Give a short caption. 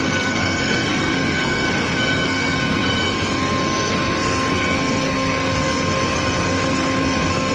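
Electric motor and pump running steadily: a loud, even machinery noise with a constant high whine on top.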